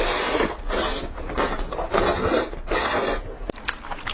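Close-miked eating of spicy skewered meat: chewing and mouth noise in about five noisy bursts of roughly half a second each, followed by a few short sharp clicks near the end.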